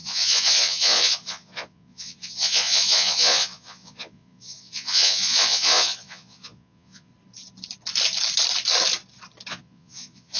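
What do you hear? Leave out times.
Foil wrappers of Topps Chrome Platinum baseball card packs being torn open and crumpled, one pack after another.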